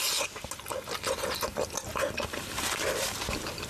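Close-miked chewing of a mouthful of steamed pork momo, with a run of irregular wet smacks and clicks from the lips and mouth.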